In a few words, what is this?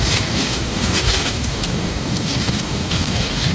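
plastic wrap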